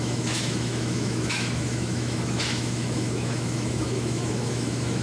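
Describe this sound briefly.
Steady low hum and water noise from a running reef aquarium's equipment.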